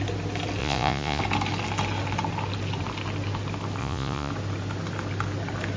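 Hot water pouring in a steady stream from an electric kettle into a plastic cup, filling it.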